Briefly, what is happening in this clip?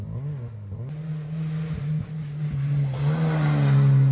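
Rally cars at full stage pace, their engines revving hard and falling in pitch over and over as they shift gears. A Renault Clio rally car passes first.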